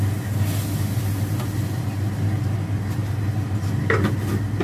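A few light clinks and knocks about four seconds in as a bottle and a glass jar are handled beside the stove, over a steady low hum.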